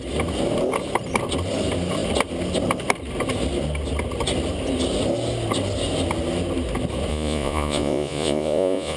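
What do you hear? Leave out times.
Toyota FJ40 off-road racer's engine heard from inside the open cab, revving up and down repeatedly as the truck drives over a muddy dirt course, with scattered knocks from the chassis.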